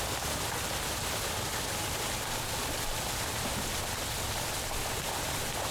Descripción: Bloque 18 de la Universidad de Medellín.
Sonido tónico: fuentes y pájaros cantando.
Señal sonora: personas riendo
Técnica: grabación con Zoom H6 y micrófono XY
Grupo: Luis Miguel Cartagena Blandón, María Alejandra Flórez Espinosa, María Alejandra Giraldo Pareja, Santiago Madera Villegas y Mariantonia Mejía Restrepo
Antioquia, Región Andina, Colombia, September 2021